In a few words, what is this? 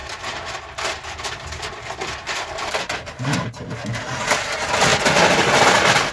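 aluminium foil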